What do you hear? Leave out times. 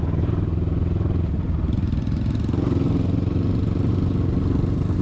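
A vehicle engine running steadily while under way, its note rising and falling a little.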